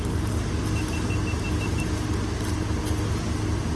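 Wood bonfire burning, with a few faint scattered crackles over a steady low rumble.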